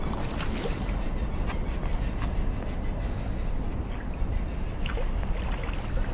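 Shallow water splashing and sloshing as a large hooked sea bass thrashes and rolls in the shallows, with scattered crackling bits of spray over a steady low rumble.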